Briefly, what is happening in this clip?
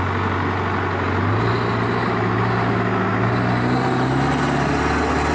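JCB backhoe loader's diesel engine working under load, its speed rising and falling repeatedly as it pushes soil with the front loader bucket.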